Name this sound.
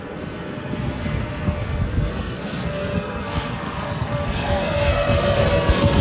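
jet airliner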